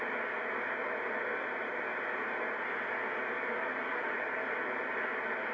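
Steady rushing noise of river rapids, unchanging throughout, heard through old VHS camcorder audio.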